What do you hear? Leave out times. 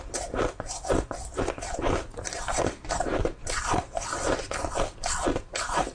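Frozen purple flavoured ice crunching as it is bitten, chewed and broken apart by hand, close to a clip-on microphone: a dense, continuous run of crisp crunches.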